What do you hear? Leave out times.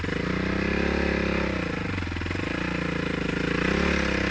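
Honda CRF450R dirt bike's single-cylinder four-stroke engine running while ridden along a trail, its pitch rising and falling as the throttle is opened and closed.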